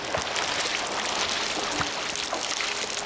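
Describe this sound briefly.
Rubber waders sloshing and splashing through shallow river water as two people wade toward the bank, with a few small knocks along the way.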